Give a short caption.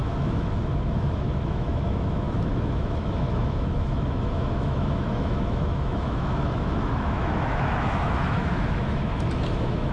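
Steady wind rush and tyre noise from a road bike riding at about 20 mph.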